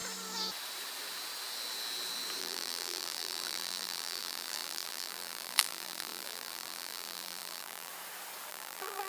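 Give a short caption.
Insects calling.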